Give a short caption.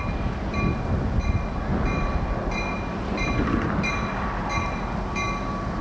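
Diesel locomotive approaching at low speed.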